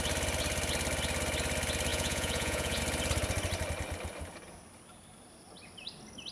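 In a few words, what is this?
engine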